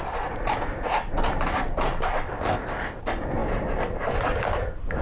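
Scissors snipping through a sheet of drawing paper in a quick run of short, irregular cuts, with the paper rustling as it is turned.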